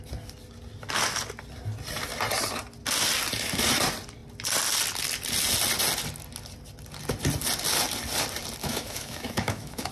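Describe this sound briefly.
Packaging crinkling and rustling in irregular bursts.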